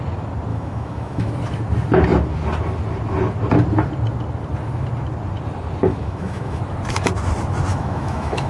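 A few scattered knocks and clatters from plastic bumper cover parts being handled, over a low steady background rumble; the sharpest knock comes about one and a half seconds in.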